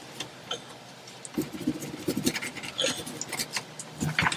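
A cloth rubbing over a handheld shower head and its wall holder, with a string of small plastic clicks and knocks as the head is handled. The clicking and rubbing are busiest through the middle stretch.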